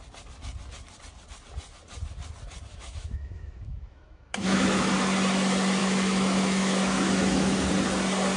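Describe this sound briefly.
A stiff brush scrubbing, faint and fast.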